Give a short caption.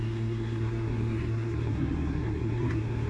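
A 160 kW YMPJ 218 drum wood chipper running with a steady hum, with a dense rushing, rattling noise over it as a log is cut into chips.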